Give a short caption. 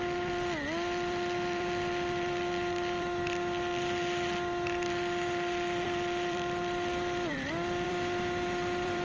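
RC model plane's motor and propeller giving a steady whine, heard from a camera mounted on the plane, with rushing air underneath.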